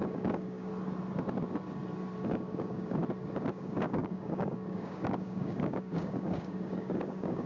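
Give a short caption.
Evinrude 115 HO G2 three-cylinder two-stroke outboard running low in gear.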